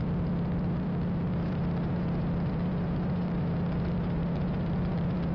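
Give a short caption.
De Havilland Beaver's nine-cylinder Pratt & Whitney Wasp Junior radial engine and propeller droning steadily, heard inside the cockpit, with a strong low hum and no change in level.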